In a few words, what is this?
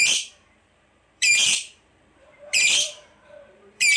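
lovebird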